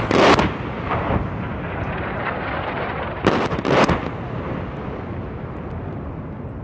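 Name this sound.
missile explosion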